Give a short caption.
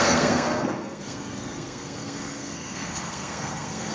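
Paver block making plant machinery running with a steady mechanical hum.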